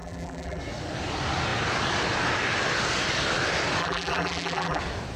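Twin J79 turbojets of an F-4EJ Kai Phantom II running as the jet taxis past: the jet noise swells about one and a half seconds in, stays loud for about three seconds, then drops away near the end.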